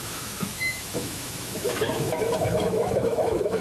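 Emery Thompson 12NW batch freezer running, a steady rushing hiss. A lower, wavering sound joins in about halfway.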